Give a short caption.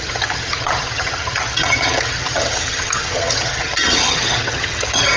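Boondi (gram-flour batter drops) frying in hot oil in a steel kadai, with a faint sizzle, while a perforated steel ladle stirs and scoops them, scraping and clinking against the pan.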